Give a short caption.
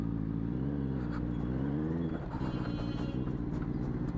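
Benelli superbike engine running at low revs as the bike rolls up and stops.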